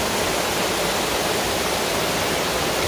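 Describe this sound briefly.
Canal lock filling.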